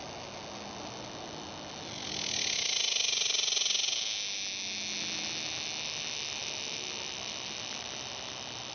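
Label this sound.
cicada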